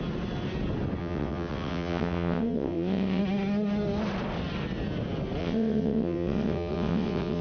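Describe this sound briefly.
KTM 125SX two-stroke motocross engine held near wide open for a whole lap, its pitch climbing and dropping again and again through the gears, jumps and corners. It is heard from the rider's helmet camera, with a rush of noise under the engine.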